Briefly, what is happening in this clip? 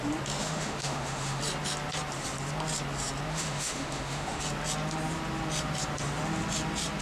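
Snap-off utility knife cutting out a paper template on a board: a run of short sharp clicks and scratches as the blade cuts and catches.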